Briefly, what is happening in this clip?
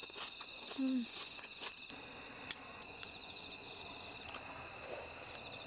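A steady chorus of summer-night insects trilling without a break, high-pitched and loud.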